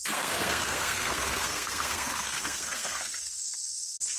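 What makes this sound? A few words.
pouring water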